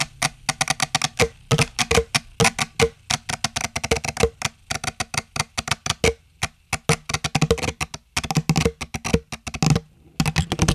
Sound effects > Objects / House appliances
Beyblade Plastic-packaging
plastic, rubbing, Beyblade-X, SM57, Beyblade, Dare2025-08, metal, FR-AV2, Shure, Tascam, Dare2025-Friction